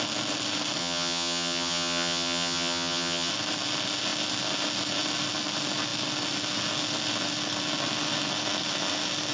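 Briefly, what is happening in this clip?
Electric arc welding.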